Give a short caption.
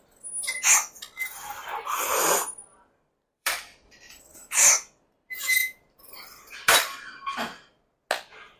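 A lifter's sharp breaths and exhalations during a set of cable tricep pushdowns: about ten short breathy puffs in quick, uneven succession.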